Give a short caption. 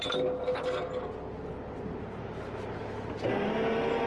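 Steel recovery chains, grab hooks and a snatch block clanking and clinking in several short clusters as they are handled and dropped, over the steady running of a heavy wrecker's diesel engine.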